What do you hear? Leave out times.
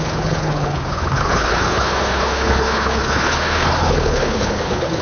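Backhoe engine running, its pitch rising and falling again and again as the bucket digs and lifts, with occasional knocks of the bucket and dirt.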